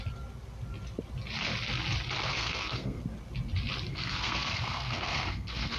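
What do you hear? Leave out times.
Clear plastic bag crinkling in irregular bursts as it is handled close to the microphone.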